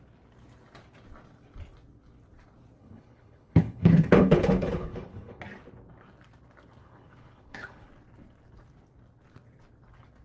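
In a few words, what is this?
stirring pasta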